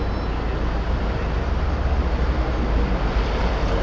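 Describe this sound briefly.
Road traffic idling in a queue: a steady low rumble of engines with street noise, picked up by a camera mounted on the outside of a vehicle.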